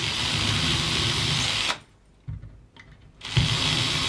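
Cordless drill spinning a 2 mm bit through the Kreg hinge jig's guide into MDF, boring the small pilot holes for the hinge screws. Two steady runs of drilling: one of about two seconds, a short pause, then a second that starts near the end.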